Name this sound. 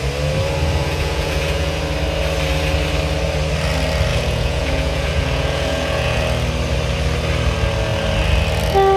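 diesel locomotive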